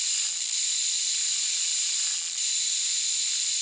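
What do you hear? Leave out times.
Milling machine spindle running an indexable-insert cutter head as it mills a flute into a steel bearing roller being made into a ball-nose end mill.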